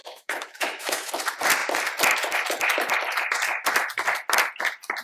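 Audience applauding. It starts about half a second in, thins out to scattered claps near the end and then cuts off abruptly.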